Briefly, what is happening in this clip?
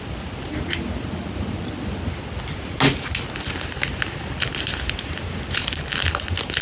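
Foam-bead slime being squeezed out of a plastic piping bag, crackling and popping in many small sharp clicks.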